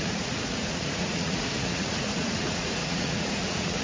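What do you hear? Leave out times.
Steady rush of water from a small waterfall on a rocky creek.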